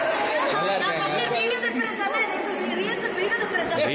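Chatter of a small group talking at once, several voices overlapping, with the echo of a large hall.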